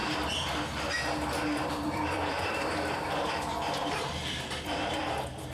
Sound effects > Other mechanisms, engines, machines
Ambient sound. Mechanical sounds of the polanco elevator in Valparaiso, Chile.